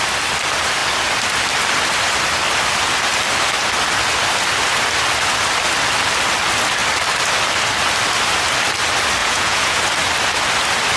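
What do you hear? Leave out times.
Rain falling on a pond's water and the surrounding grass and shrubs.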